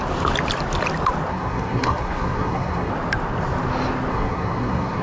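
Shallow creek water lapping and trickling around a hand held in it while a steelhead is released, with a few small drips and plinks, one about a second in.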